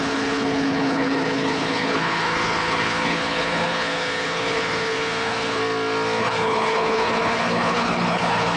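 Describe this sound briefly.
Supercharged V8 held at high revs through a burnout.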